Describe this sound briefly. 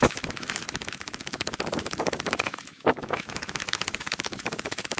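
Sped-up walking audio.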